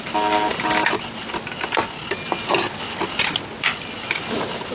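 Hard plastic parts of a Transformers Jetfire action figure clicking and ticking as they are handled and pressed into place, with two sharp clicks, about one and a half seconds in and about three and a half seconds in.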